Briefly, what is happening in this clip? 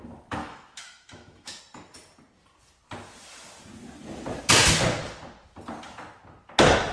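Crown molding being handled and knocked into place against the ceiling, with scattered taps and scrapes, and four louder sharp bangs from a pneumatic nail gun firing into the molding.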